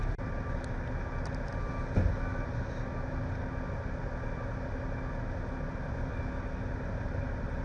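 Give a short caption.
Engines of parked emergency vehicles, fire engines and an ambulance, idling in a steady low rumble.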